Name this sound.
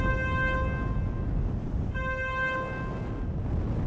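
train horn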